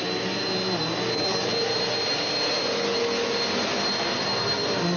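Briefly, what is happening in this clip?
Eureka NEU180B Power Speed upright vacuum cleaner running on carpet with a steady high whine over a lower drone that rises and falls in pitch.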